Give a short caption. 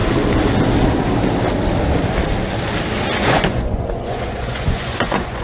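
Heavy rain shower falling steadily, with wind rumbling on the microphone.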